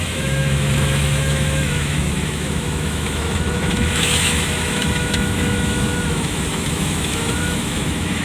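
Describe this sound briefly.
Inside a car driving on a wet road in the rain: steady engine hum and tyre hiss on wet asphalt, with rain on the windscreen and the wipers sweeping.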